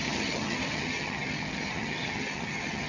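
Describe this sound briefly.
Electric-hauled express train passing through a station at high speed without stopping.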